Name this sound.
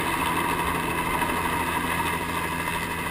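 dirt bike engine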